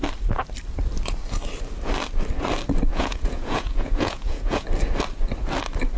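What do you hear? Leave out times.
Close-up crunching and chewing of soft shaved ice coated in green powder: a quick, continuous run of short, crisp crunches as the mouthfuls are bitten and chewed.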